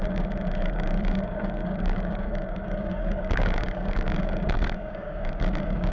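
Wind rushing over a bicycle-mounted camera's microphone while riding along a road, with a steady low hum and frequent small clicks and rattles; the rush swells briefly about three seconds in and again a second or so later.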